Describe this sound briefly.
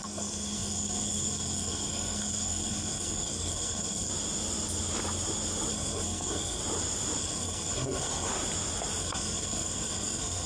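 A chorus of night insects shrilling steadily at several high pitches at once, over a low steady hum. A few short sharp knocks stand out.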